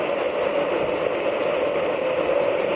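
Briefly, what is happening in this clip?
Waterfall pouring down a narrow canyon slot close by: a loud, steady rush of water.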